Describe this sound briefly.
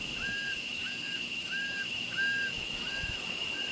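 Tropical forest ambience: several birds calling over a steady high insect drone.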